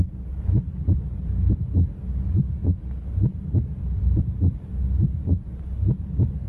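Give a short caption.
Heartbeat sound.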